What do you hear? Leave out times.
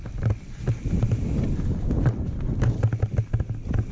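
Mountain bike riding fast down a rocky dirt singletrack: tyre rumble with the rattle and knock of the bike over rocks and roots, and wind buffeting the microphone.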